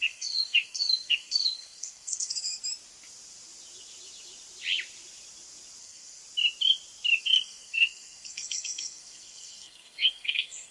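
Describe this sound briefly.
Small birds chirping and calling in short, repeated phrases.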